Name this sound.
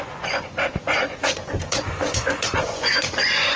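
dog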